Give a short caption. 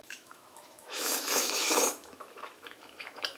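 Eating black bean sauce instant noodles with wooden chopsticks: about five loud noodle slurps spread through the stretch, between wet chewing and small clicks.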